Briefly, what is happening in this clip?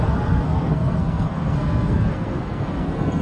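Road traffic passing close by on a multi-lane road, heard from the footpath alongside: a dense, steady rumble of car engines and tyres.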